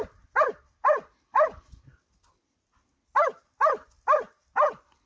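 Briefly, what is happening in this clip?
Scent hound baying a wild boar at close range: repeated sharp barks in quick runs of two to five, with short pauses between runs.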